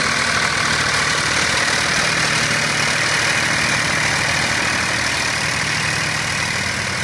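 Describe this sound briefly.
Three-cylinder diesel engines of Nuffield tractors running steadily under load while pulling ploughs.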